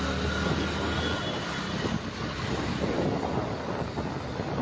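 Wind buffeting the microphone on a moving Hero Splendor motorcycle in traffic. A steady engine and traffic hum fades under the wind rush after about a second and a half.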